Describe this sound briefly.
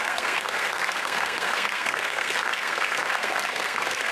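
Audience applauding steadily, many hands clapping densely together.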